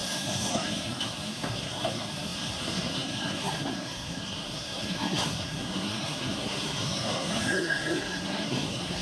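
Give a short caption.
A slow freight train of steel mineral wagons and a brake van rolling past, with a steady rumble and rattle of wheels on the rails.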